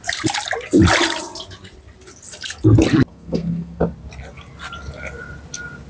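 Water splashing in short bursts, about a second in and again about three seconds in, as freshly plucked Muscovy ducks are washed by hand, with a few small wet clicks after.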